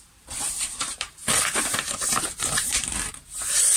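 Paper packaging crinkling and rustling as it is handled, with a few sharper crackles; loudest near the end.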